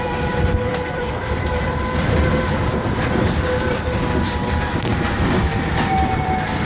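Cabin noise inside a Safra Businova bus: the electric drive's steady whine of several tones, shifting slightly in pitch, over a low road rumble, with a few light rattles.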